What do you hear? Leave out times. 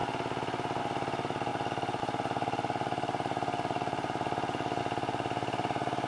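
Kamco power tiller's single-cylinder diesel engine running steadily under load while puddling a flooded rice field.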